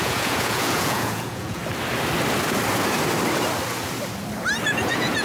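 Ocean surf washing on a beach, swelling and ebbing in slow surges. Near the end, birds give a rapid run of short high chirps.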